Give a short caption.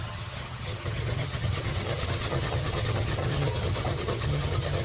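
Colored pencil scratching on sketchbook paper in quick, rhythmic back-and-forth shading strokes.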